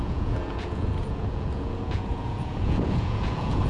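Road traffic: a motor vehicle running close by, a steady low rumble that grows louder about three seconds in.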